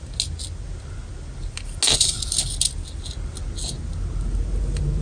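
Small metallic clicks and clinks of a thin chain and its pendant being handled in the fingers, with one sharper click about two seconds in followed by a quick cluster of lighter ones.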